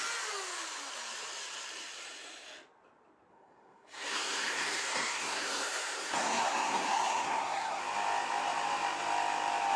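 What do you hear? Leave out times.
Corded power drill boring through a garage door panel.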